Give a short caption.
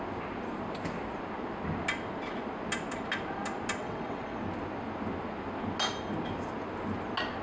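Laboratory glassware clinking: a glass funnel is lifted out of a round-bottom flask's ground-glass side neck and a glass stopper fitted in its place.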